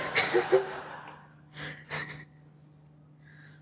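Breathy noise on a stage microphone that fades out, then two short knocks about two seconds in, over a low steady hum.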